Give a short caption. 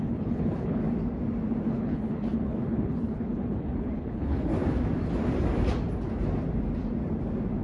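Heard from inside a Seoul subway Line 4 electric train car running at speed: a steady heavy rumble of wheels on rail.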